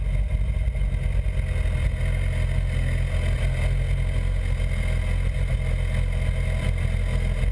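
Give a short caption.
BMW S1000RR inline-four sport-bike engine running at low revs, heard through the bike-mounted camera.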